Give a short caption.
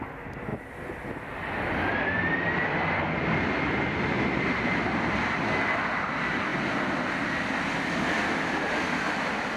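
Boeing 767 airliner's jet engines spooling up into reverse thrust just after touchdown.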